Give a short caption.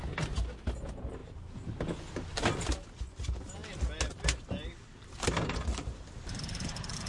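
Wind and sea noise on an action camera aboard an offshore fishing boat.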